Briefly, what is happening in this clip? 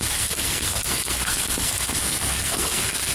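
Small waterfall: a steady hiss of falling water with many separate small splashes ticking through it, and a low rumble underneath.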